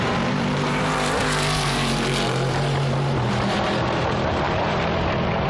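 Several race car engines running hard around the circuit at once, their overlapping notes shifting and stepping down in pitch, with a louder, hissier stretch around one and a half seconds in.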